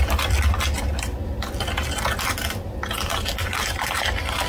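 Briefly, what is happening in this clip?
Tint brush stirring thick blue hair-bleach paste in a plastic mixing bowl, making quick, irregular clicks and scrapes as the brush knocks against the sides.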